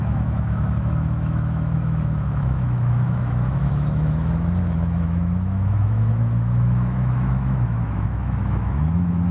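Supercar V8 engines running at low revs: a Ferrari 458 Speciale drives slowly past and away, and a McLaren Senna rolls in. The engine note drifts gently up and down and steps up in pitch near the end.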